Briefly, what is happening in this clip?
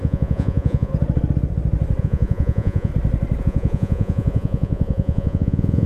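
Motorcycle engine running under way.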